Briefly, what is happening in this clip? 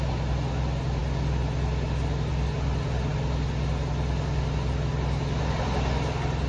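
Cabin sound of a Class 150 Sprinter diesel multiple unit running at speed: a steady low drone from its underfloor diesel engines over the rumble of wheels on the rails.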